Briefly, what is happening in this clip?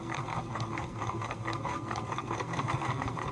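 Pfaff 160 sewing machine running steadily, stitching down a rip in a coat.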